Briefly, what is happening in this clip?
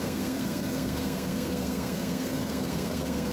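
WAG9 electric locomotive hauling a goods train in slowly, its electrical equipment giving a steady multi-tone hum that grows louder as it comes alongside. Heavy rain hisses steadily throughout.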